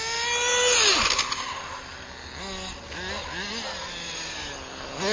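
Kyosho FW-05 nitro RC car's small glow engine revving, its whine climbing steeply to a peak about a second in and then cutting off sharply, followed by several short throttle blips that rise and fall, and another rev near the end. The engine is tuned rich.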